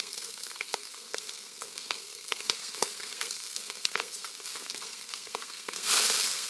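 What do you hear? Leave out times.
Catfish grilling on a wire rack over a charcoal clay stove, sizzling and crackling with many sharp pops as fat drips onto the hot coals.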